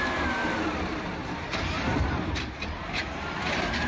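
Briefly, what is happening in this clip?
Peterbilt 320 garbage truck with an Amrep Octo automated side-loader arm at work: the engine rumbles steadily and rises and falls in pitch again and again as the hydraulic arm lifts and dumps carts. A few sharp bangs break through, from the carts and the arm.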